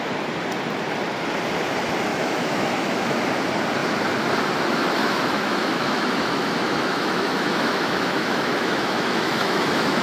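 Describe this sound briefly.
Ocean surf.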